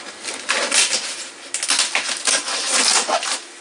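Utility knife slitting the packing tape on a large cardboard box: an irregular run of short, scratchy cuts, the sharpest about a second in and again near the end.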